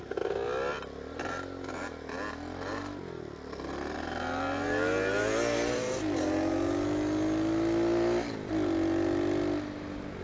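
A monkey bike's small single-cylinder four-stroke engine pulling away and accelerating, its pitch rising in glides as it gathers speed. It then holds a steady, loud note, dipping briefly once about eight and a half seconds in.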